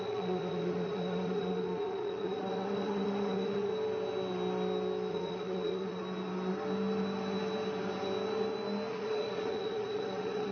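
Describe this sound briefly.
Bissell PowerForce Next Gen bagged upright vacuum cleaner, with an 8-amp motor, running steadily with its brush roll on carpet. It gives a constant motor whine with a high tone over a lower hum.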